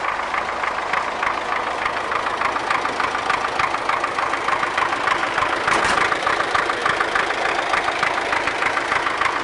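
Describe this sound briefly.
MTZ-80 tractor's four-cylinder diesel engine idling steadily with a fast, even knock.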